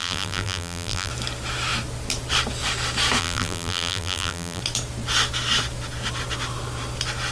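Scattered clicks and taps from a computer keyboard, with faint scratching, over a steady low hum.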